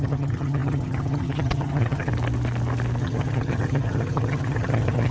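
Cooking liquid bubbling steadily in a pan of king crab legs and asparagus, a dense crackle of many small pops, over a steady low hum.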